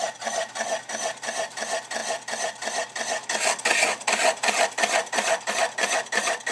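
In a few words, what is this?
lathe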